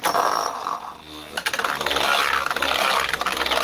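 Beyblade spinning tops whirring and scraping around a plastic stadium bowl, with sharp plastic clacks as they strike each other right at the start and again a little under one and a half seconds in.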